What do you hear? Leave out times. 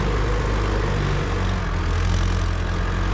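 Mahindra Arjun 605 DI tractor's four-cylinder diesel engine running steadily under load while pulling a trolley loaded with soil.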